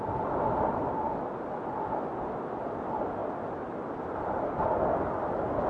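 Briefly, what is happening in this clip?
Steady rushing noise with faint wavering tones that come and go.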